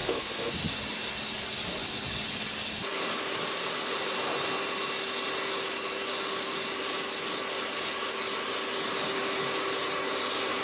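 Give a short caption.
Kärcher K2 electric pressure washer running, its water jet spraying with a loud, steady hiss over the hum of the motor and pump.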